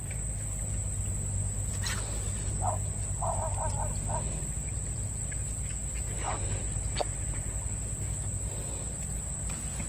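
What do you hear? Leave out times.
Steady high insect drone of crickets over a low outdoor rumble.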